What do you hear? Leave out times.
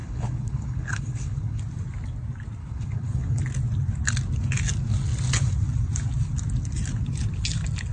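Yorkshire terriers biting and chewing on garden pea pods and vines, with scattered crisp crunches and snaps over a steady low rumble.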